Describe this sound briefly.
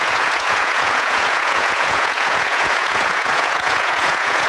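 A large auditorium audience applauding steadily.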